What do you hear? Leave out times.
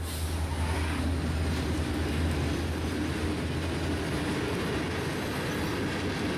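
Norfolk Southern diesel freight locomotive sounding its air horn in four blasts for a grade crossing.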